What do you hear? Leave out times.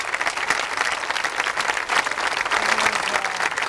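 A large crowd applauding steadily: dense, continuous hand-clapping from many people.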